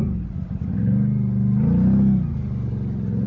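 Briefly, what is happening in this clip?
Can-Am Outlander 650 ATV engine running through a Straightline Performance aftermarket exhaust, revving up and down over and over under throttle.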